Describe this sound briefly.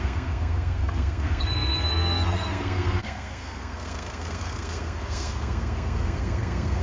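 Off-road vehicle engine running at low revs while rock crawling, its revs rising and falling.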